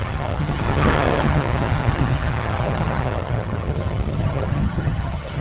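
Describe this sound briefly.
Sea waves breaking and washing up the shore, with wind buffeting the microphone.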